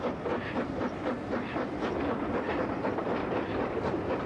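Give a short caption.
Steam locomotive working hard, its exhaust beating regularly over a steady hiss of steam.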